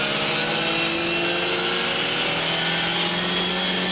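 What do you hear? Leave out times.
MGA sports car's four-cylinder engine at racing pace, heard from inside the open cockpit. It revs rising through the gears.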